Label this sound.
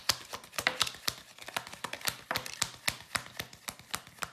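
tapping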